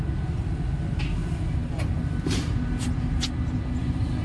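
Diesel generator engine running with a steady low rumble. A few short hissing clicks come between about one and three and a half seconds in.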